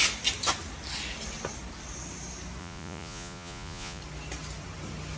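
Diesel engine of an Airman PDW280 welding generator running steadily with a low, even hum. A few sharp metal knocks in the first second come from the generator's side panel being handled.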